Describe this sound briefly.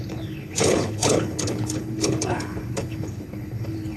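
Tractor engine idling steadily.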